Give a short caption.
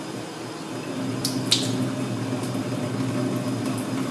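Soaking water being carefully poured off soaked rice: a faint trickle of water with a few small drips and clicks, over a steady low hum.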